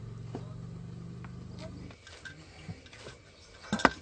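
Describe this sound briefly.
Hands kneading wheat-flour dough in a stainless steel plate.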